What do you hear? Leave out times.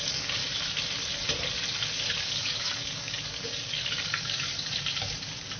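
Battered pork ribs deep-frying in hot oil in a wok: a steady hissing sizzle, with light clinks of a metal skimmer and spatula against the wok as the pieces are scooped out.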